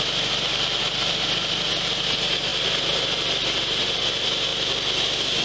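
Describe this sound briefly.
Dry coffee huller running steadily while hulling dried coffee beans: a continuous, even machine drone with no change in pace.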